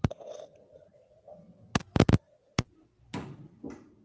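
Several sharp clicks and knocks over a video call: one early, a quick cluster of three about two seconds in, and another shortly after, then a brief scraping, rustling burst near the end.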